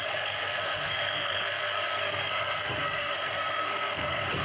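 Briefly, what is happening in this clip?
Motorized drain-cleaning machine running steadily, spinning its spiral snake cable down a clogged drain.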